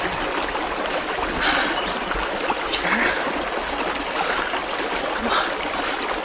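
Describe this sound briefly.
Steady running water of a small stream trickling, with a few brief splashes and wet handling noises scattered through it.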